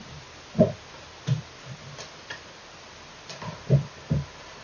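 Soft, irregular thumps of cats' paws landing and scampering on a laminate floor as they leap at a feather wand toy, with one sharper click right at the start.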